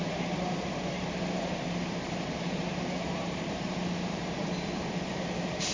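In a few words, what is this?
electric train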